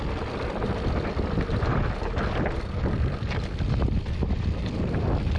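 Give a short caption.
Wind buffeting the microphone as a mountain bike descends a rocky singletrack, with the tyres crunching over loose stones and the bike clicking and rattling.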